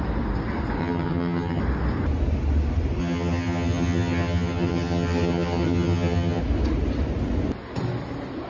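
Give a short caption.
City street traffic noise, a steady low rumble.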